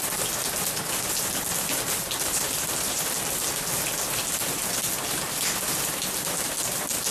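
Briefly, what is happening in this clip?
Rain falling on plastic: a steady hiss of rain with many sharp, separate ticks of drops striking the plastic.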